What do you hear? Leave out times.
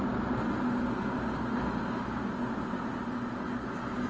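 Motorcycle engine running steadily while cruising, with wind rushing over the microphone.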